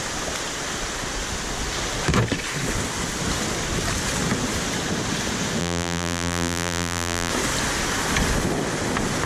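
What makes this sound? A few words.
river rapids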